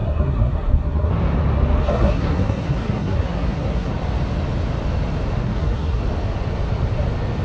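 A vehicle engine runs with a steady low hum. About one and a half seconds in, a steady rushing noise swells up over it and holds.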